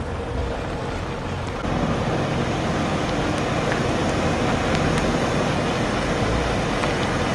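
Iveco heavy truck's engine running as it slowly hauls a loaded multi-axle low-loader trailer past, getting louder about two seconds in.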